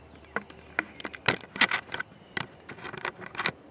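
Irregular clicks, taps and short scrapes of metal parts being handled and moved at a shop press.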